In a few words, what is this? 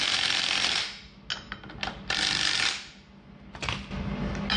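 ratchet wrench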